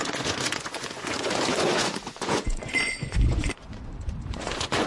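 A large plastic dog-food bag rustling and crinkling as it is handled on a store shelf. Then a low rumble, and a single sharp knock about five seconds in.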